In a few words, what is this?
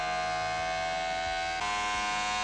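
engine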